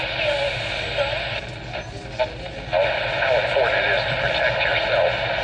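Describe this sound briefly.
Coby CR-A67 clock radio's small speaker playing a broadcast voice, thin and narrow-sounding.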